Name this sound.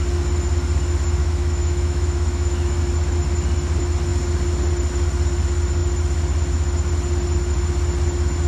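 freight train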